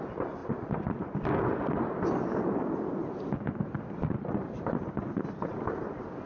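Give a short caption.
Aerial fireworks shells bursting in quick succession.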